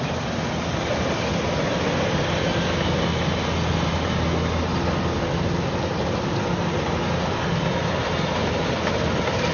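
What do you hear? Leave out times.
Kubota DC-105X combine harvester running steadily while cutting rice: a continuous low diesel engine hum with the clatter and rush of its cutting and threshing machinery.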